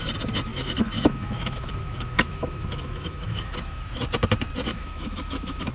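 Steel wood chisel paring thin shavings from a small wooden carving clamped in a vise: short scrapes and sharp clicks at irregular intervals, with a quick run of ticks about four seconds in.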